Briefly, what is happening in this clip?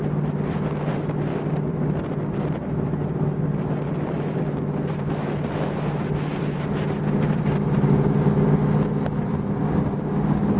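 Boat engine running steadily, with wind buffeting the microphone.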